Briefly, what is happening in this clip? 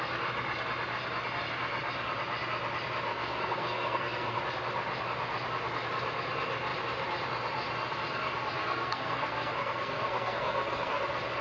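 HO-scale model freight train, pulled by a model New York Central Niagara steam locomotive, running along the track.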